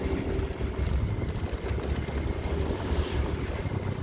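Wind buffeting the microphone while riding, over a small motorcycle engine running steadily.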